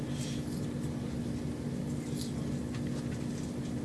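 Cabin noise inside a Chiltern Railways class 168 diesel multiple unit rolling slowly along a station platform: a steady diesel engine hum and low rumble, with a few faint short clicks.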